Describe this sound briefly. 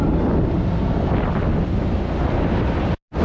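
Outboard motor of a fishing boat running under way.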